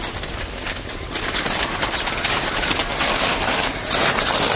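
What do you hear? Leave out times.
A pigeon caught in a wire cage trap flapping and battering against the mesh.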